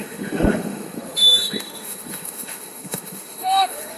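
A referee's whistle blowing once, short and shrill, about one and a half seconds in: the kick-off signal. Players' shouts are heard across the pitch, with a thud early on and a call near the end.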